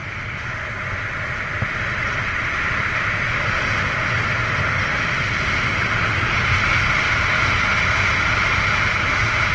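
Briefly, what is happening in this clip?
Steady rush of air past a flying paraglider, heard as wind noise on the harness-mounted camera's microphone.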